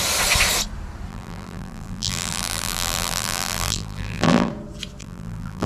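Aerosol carb cleaner hissing from its can in two bursts: one that stops about a second in, and a longer one of nearly two seconds in the middle, flushing debris out of a small-engine carburetor's jets and float bowl. A single sharp knock follows, then a few light clicks.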